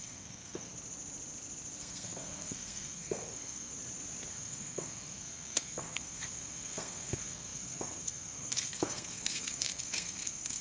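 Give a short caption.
A steady high-pitched insect drone, with scattered scrapes and sharp clicks of a large hand knife digging and scraping soil around a yam tuber.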